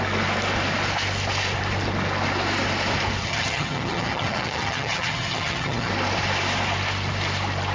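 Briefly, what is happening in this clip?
An idling engine hums steadily and low, under an even wash of wind noise with scattered faint clicks.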